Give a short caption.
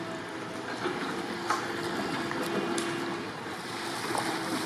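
Water splashing and lapping around an Epic V7 surfski as the paddle dips and the boat is tipped over, with short splashes now and then and wind on the microphone.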